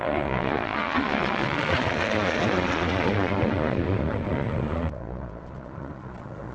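Display aircraft flying past overhead: a loud roar with a sweeping, shifting tone. It drops off abruptly about four and a half seconds in, leaving a fainter distant aircraft drone.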